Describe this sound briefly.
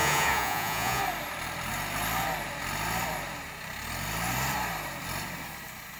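Wheel loader's diesel engine running and revving up and down as it works the bucket.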